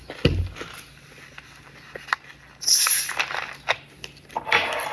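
A plastic Coke Zero bottle's screw cap is twisted open, releasing the carbonation with a short sharp hiss about three seconds in. A low thump comes about half a second in.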